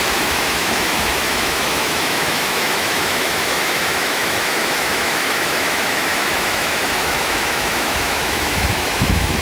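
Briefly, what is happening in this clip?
Water overflowing a masonry dam spillway and pouring down its sloping face, a steady even rushing.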